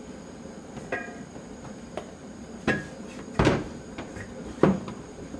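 Thick wooden hagama lid being handled and set down on a stainless steel counter: four wooden knocks, the loudest about three and a half seconds in, two of them leaving a brief metallic ring.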